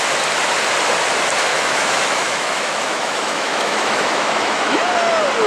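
Steady rushing of wind and small waves at the shoreline. About four and a half seconds in, a short pitched sound slides up and then down over about a second and a half.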